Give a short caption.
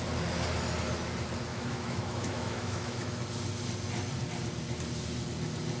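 Corded electric hair clippers running with a steady buzz while cutting short hair.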